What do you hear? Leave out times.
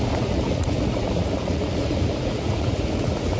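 Thick garlic and tamarind gravy (kuzhambu) bubbling at a steady boil in a pot, with a few faint pops.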